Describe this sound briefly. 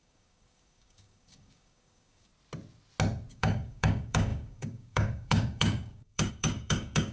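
Hammer blows on a steel punch driving a glued wooden wedge into an ash hammer handle in the head's eye.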